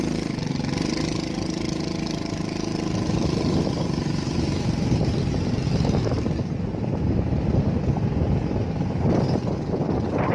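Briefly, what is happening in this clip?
Motorcycle engine running steadily while riding, with wind rushing over the microphone.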